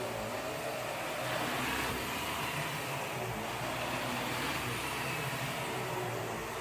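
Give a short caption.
Upright vacuum cleaner running on carpet as it is pushed back and forth.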